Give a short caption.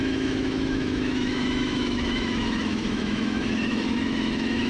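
RC scale crawler's electric motor and gearbox whining steadily as the truck crawls slowly over rough ground.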